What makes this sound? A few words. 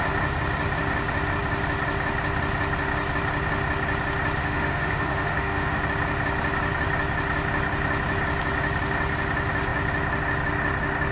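fire truck engine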